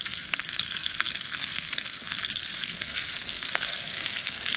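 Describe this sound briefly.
Dogfish pieces and boiled potato chunks sizzling in a frying pan on a gas stove, a steady hiss with constant crackling pops of spitting fat.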